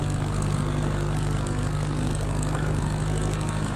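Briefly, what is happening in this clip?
Propeller drone of an electric radio-controlled model floatplane, holding one steady pitch.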